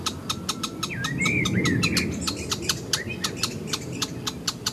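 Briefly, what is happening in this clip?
Birds chirping and calling over a steady background hiss.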